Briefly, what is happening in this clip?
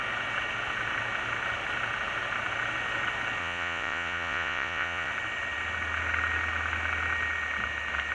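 Diamond DA20 light aircraft's piston engine and propeller running at low taxi power, heard from inside the cabin as a steady drone.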